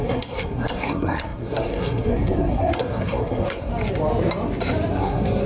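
Restaurant dining-room clatter: scattered short clinks and clicks of dishes and cutlery over a steady room murmur with faint background voices.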